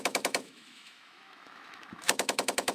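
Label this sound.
machine gun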